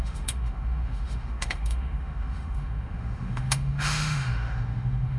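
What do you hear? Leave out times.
Steady low rumble of a car heard from inside the cabin.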